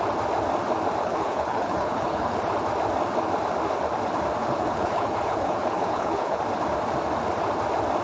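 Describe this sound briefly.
Mountain stream water rushing and splashing white over a rock close to the microphone, a steady, unbroken rush.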